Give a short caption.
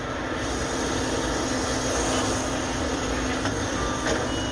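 Brazing torch flame hissing steadily on the copper joints of a liquid-line filter drier, heating them to unsweat the old drier, over a steady low hum. A few sharp clicks and knocks come through.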